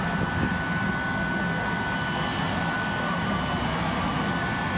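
Shockwave jet truck's jet engine running steadily, a continuous rushing noise with a high, steady whine.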